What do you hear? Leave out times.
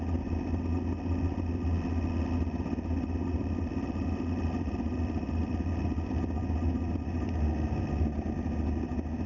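Midget race car engine heard on board, running hard at racing speed, loud and steady with no break.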